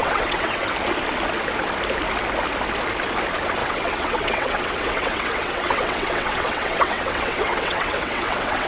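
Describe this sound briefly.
Shallow stream flowing steadily: a continuous rush of running water with fine little splashes and trickles throughout.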